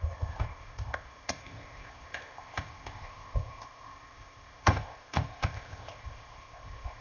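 Typing on a computer keyboard: irregular keystrokes, with one louder click about five seconds in.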